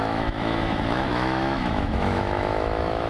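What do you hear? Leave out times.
Motorcycle engine breathing through a USA Racing aftermarket exhaust, revving up and down as the bike is ridden, its pitch rising and falling several times. Wind rumble over the microphone runs underneath.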